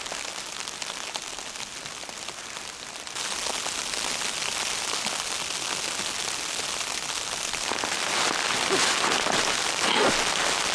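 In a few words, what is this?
snowfall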